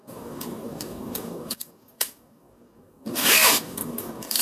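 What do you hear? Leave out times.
Cardboard box and plastic-wrapped ink eraser pen packets being handled and unpacked: irregular rustling and crinkling with sharp clicks and taps, broken by a few short quieter stretches.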